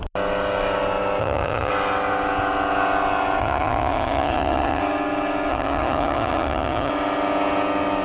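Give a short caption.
Wind buffeting the microphone.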